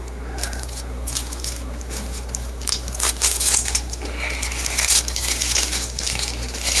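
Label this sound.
card packaging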